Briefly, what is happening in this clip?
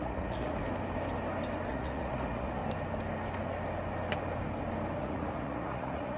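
VIA Rail passenger train running through a rock tunnel.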